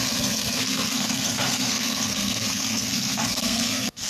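Pork pieces browning in a little oil in a stainless steel pot: a steady frying sizzle with a few small pops. It cuts out for a moment near the end.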